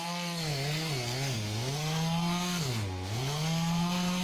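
Chainsaw running at high revs, its engine note dipping and recovering about three times, most deeply about three seconds in.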